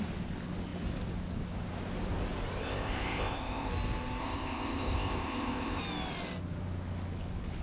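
Fishing boat's engine droning steadily under the rush of heavy swell and wind on the microphone. From about two and a half to six and a half seconds in, a whine rises and falls, then cuts off suddenly.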